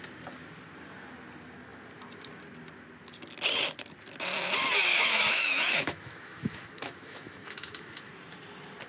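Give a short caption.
A cordless drill runs in short bursts.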